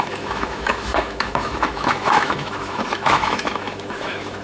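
Scattered light clicks, taps and rustles of a cardboard model-train box and its plastic packaging being handled and the box's end flap worked open, with a few sharper clicks in the middle.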